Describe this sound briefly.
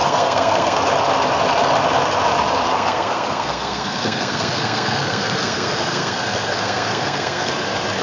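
Model train running along the track.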